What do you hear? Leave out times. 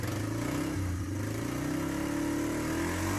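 An engine idling with a steady, rapid pulse.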